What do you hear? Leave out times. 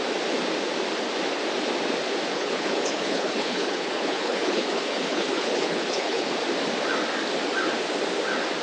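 Steady rush of flowing creek water, even throughout.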